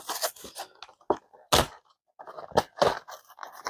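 Small cardboard figure box being opened by hand: irregular rustles and scrapes of cardboard and packaging, with a few sharper knocks.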